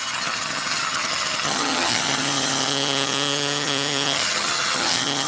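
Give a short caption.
Ching Yee CY50 power tiller's 48.6 cc engine idling.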